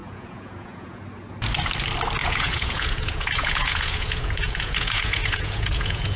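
Tap water running from a brass ablution tap and splashing onto cupped hands and into the tiled trough below as a man washes his face. It cuts in suddenly about one and a half seconds in and stops abruptly near the end.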